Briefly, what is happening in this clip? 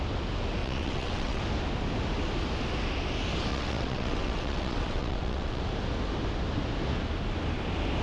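Car driving: steady road and wind noise with a deep rumble, and wind rushing over the microphone.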